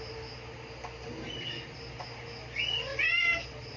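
Newborn kittens mewing: two short, high squeaks, then a louder mew about three seconds in, rising and falling in pitch. A steady low hum runs underneath.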